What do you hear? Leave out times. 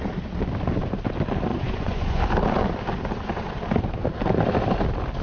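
Wind rushing over the microphone while skiing downhill.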